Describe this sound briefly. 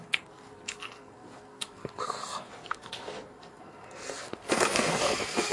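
A person slurping glass noodles (dangmyeon) from soup.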